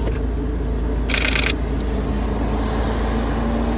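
DSLR camera shutter firing a quick burst of frames, lasting under half a second, about one and a half seconds in, over the low steady hum of a car cabin.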